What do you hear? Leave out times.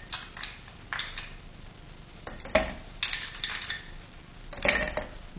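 Ice cubes dropped one by one from metal tongs into an empty glass hurricane glass, clinking against the glass and each other.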